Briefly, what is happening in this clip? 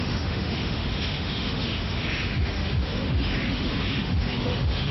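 Small birds chirping and twittering off and on over a steady low rumble.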